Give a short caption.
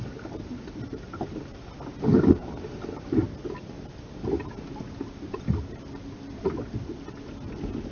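Water slapping against a small fishing boat's hull, with irregular knocks and thumps on the boat.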